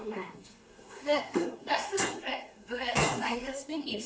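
Voices speaking or vocalising in a small room, broken by a few sharp knocks, the loudest about three seconds in.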